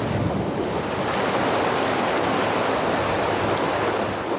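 Steady rush of a shallow canyon creek, easing a little near the end.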